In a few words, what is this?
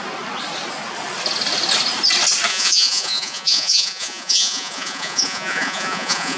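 macaque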